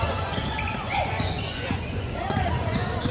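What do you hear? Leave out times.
Basketball game sounds: a ball dribbled on a hardwood court, sneakers squeaking, and players and spectators calling out.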